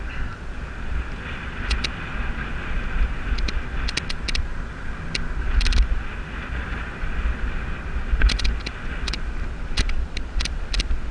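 Mountain bike ridden fast down a dirt forest trail: wind rumbling on the microphone, a steady high whirr, and frequent sharp clicks and rattles of the bike over bumps.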